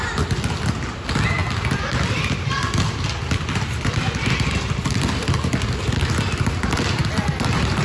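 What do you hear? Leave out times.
Many basketballs being dribbled at once on a hardwood gym floor, a dense, irregular patter of bounces that never settles into one rhythm, with children's voices calling out over it.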